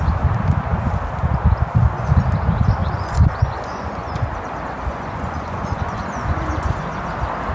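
Hooves of a horse walking on grass, irregular soft low thuds, with one louder thud about three seconds in; the footfalls grow quieter in the second half.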